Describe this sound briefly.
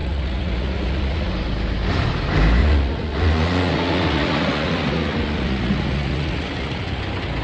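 DAF 85.400 ATI truck's six-cylinder turbo diesel idling steadily.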